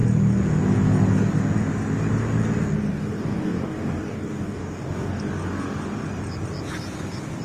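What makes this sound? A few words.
vehicle engine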